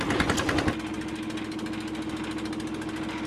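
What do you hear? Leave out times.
Small wooden boat's engine running under way with a rapid, even chugging beat.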